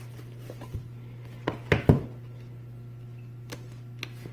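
Cardboard tablet box handled on a stone countertop: a few sharp knocks around two seconds in, then light clicks as the tape seal is cut with a box cutter, over a steady low hum.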